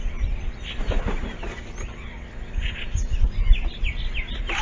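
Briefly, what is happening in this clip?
Small birds chirping in the background over a steady low rumble of wind on the trail camera's microphone.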